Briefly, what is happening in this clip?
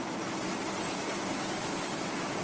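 Industrial nut roasting machine running: a loud, steady, dense mechanical rattle with a faint whine.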